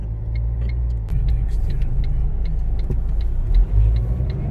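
Low road and engine rumble inside a moving car's cabin, with a turn-signal indicator ticking evenly, about two and a half ticks a second.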